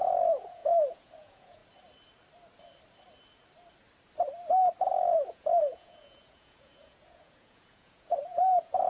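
Spotted dove cooing: three phrases about four seconds apart, each two short coos, a longer one and a short closing coo. Faint high chirping runs behind.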